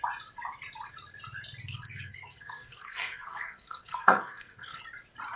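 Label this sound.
knife chopping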